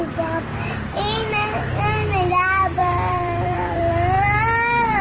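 A young girl's high voice singing, with short sounds at first and then one long drawn-out note held for about four seconds that rises and falls in pitch near the end.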